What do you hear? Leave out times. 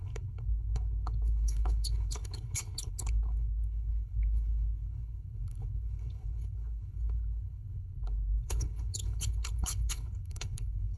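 Small clicks, taps and scrapes of gloved hands working on the exposed internals of a MacBook Air laptop as the logic board is loosened to free a cable.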